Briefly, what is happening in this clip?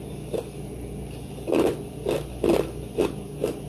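A person chewing and biting food.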